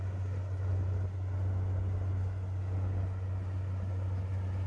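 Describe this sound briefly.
Diesel engine of heavy earthmoving machinery running steadily with a deep drone.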